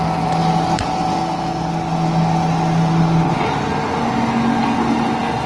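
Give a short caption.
Stepper motors of a pick-and-place gantry whining as the head traverses the bed in two moves, each a steady tone.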